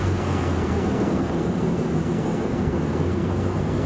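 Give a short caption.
Cabin sound of a de Havilland Canada Twin Otter DHC-6-300's Pratt & Whitney PT6A turboprop engines and propellers, a steady drone on the approach.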